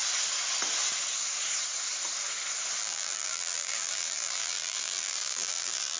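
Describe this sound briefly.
Frying in hot mustard oil in a kadai.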